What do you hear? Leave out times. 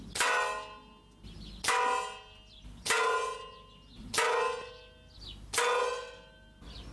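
Slavia 630 break-barrel .177 air rifle firing again and again at a steel beer mini keg.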